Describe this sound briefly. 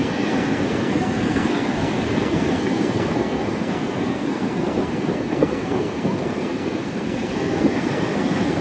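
Atlantic surf breaking and washing up a sandy beach: a steady, unbroken rush of noise in which no single wave crash stands out.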